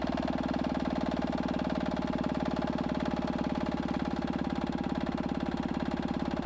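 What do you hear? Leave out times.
Stuart Turner H1 stationary engine running steadily without a load, its speed wandering slightly; it needs a load to level it out.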